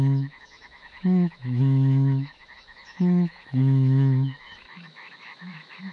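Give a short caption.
Eurasian bittern booming: a series of deep, hollow hoots, the lowest voice of any Polish bird, likened to blowing across a bottle.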